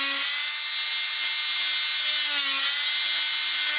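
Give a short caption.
Renovator 250-watt oscillating multi-tool cutting into an old wooden board with a semi-circular blade: a loud, steady high buzz with a hiss of the blade in the wood. Its pitch sags briefly a couple of times as the blade bites.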